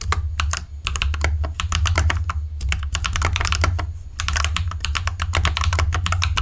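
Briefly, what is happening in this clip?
Fast typing on a Falcon Elite mechanical keyboard fitted with Akko Ocean Blue switches and Izakaya keycaps: a dense run of key clacks in bursts.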